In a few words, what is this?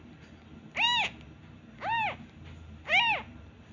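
kitten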